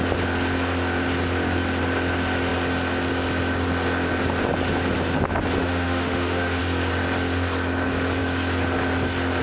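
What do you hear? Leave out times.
A small speedboat's motor running at a steady cruising speed: a constant low drone with a steady high whine over it, under an even hiss of rushing wind and water.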